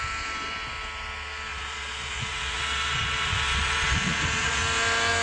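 Snowmobile engine running at a steady high pitch as the machine approaches, getting gradually louder, with wind rumbling on the microphone.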